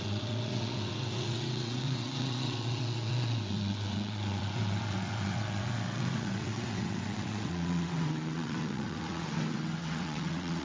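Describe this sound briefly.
Detroit Diesel two-stroke engine of a 1997 Simon-Duplex ladder truck running under load as the truck drives slowly past, its pitch rising and falling several times.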